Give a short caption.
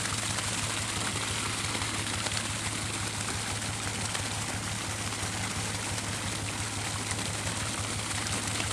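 Tractor diesel engine running steadily under a rush of liquid manure gushing from the rear outlet of a slurry tanker onto grass.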